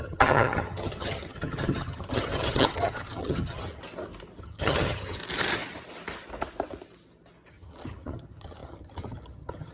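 Cardboard box flaps folded open with a sharp thump, then brown kraft packing paper crumpling and rustling in irregular bursts as it is pulled out of the shipping box.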